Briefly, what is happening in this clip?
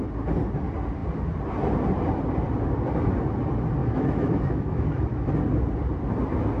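JR East E233 series 5000 electric train running at speed, heard from inside the passenger car.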